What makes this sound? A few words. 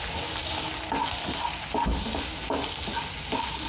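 frying onions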